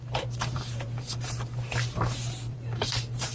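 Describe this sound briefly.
Paper handling: soft rustles and light taps as thick handmade journal pages are turned and cards are slid out of a pocket.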